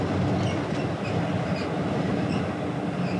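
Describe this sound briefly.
Steady low rumble of the car ferry Jumbo Ferry Aoi under way, heard on its deck, with faint scattered ticks and rattles over it.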